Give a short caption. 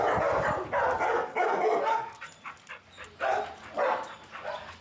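Several dogs barking.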